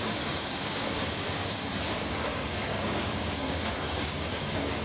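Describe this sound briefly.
Covered hopper cars of a freight train rolling past, a steady rumble and rattle of steel wheels on the rails.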